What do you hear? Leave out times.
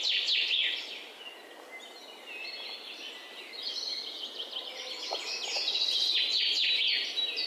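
Songbird singing.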